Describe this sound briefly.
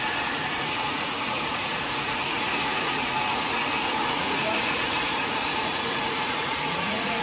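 Band sawmill running, its blade cutting lengthwise through a large log with a steady noise.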